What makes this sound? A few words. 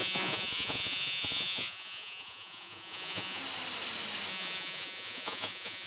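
power tool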